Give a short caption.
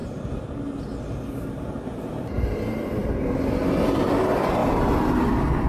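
Street traffic passing, heard from inside a parked car: a continuous low rumble with vehicles swelling past.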